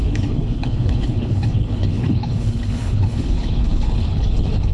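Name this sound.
car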